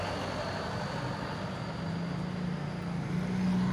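Diesel engine of a light cargo truck running as it pulls away, its pitch rising in the second half, with a motorcycle passing close near the end when the sound is loudest.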